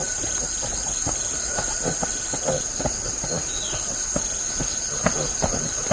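A steady high-pitched drone of insects, with many light clicks and knocks scattered throughout.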